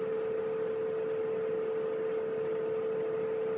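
A steady hum held at one middle pitch, with a faint hiss underneath.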